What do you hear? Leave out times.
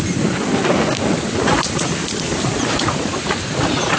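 Footsteps on a paved path with irregular rustling and clicks, over steady wind noise on the microphone.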